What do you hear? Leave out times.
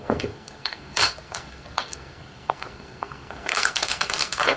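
Thin plastic shrink-wrap crinkling and tearing as it is pulled off a sealed iPhone box. Scattered crackles and light taps.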